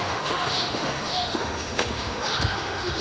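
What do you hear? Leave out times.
Footsteps on a paved street.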